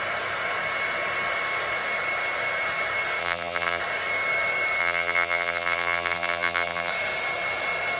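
Handheld hair dryer blowing steadily, a steady high whine over the rush of air; it cuts off suddenly near the end.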